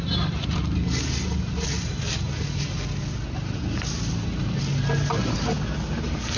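Plastic bag crinkling as steel roller rocker arms from a 4D56 diesel are handled inside it, with a few faint metal clicks. A steady low hum runs underneath.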